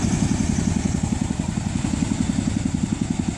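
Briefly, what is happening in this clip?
Tandem-rotor CH-47 Chinook helicopter flying low and hovering over water: a loud, steady, rapid rotor chop with a thin high turbine whine above it.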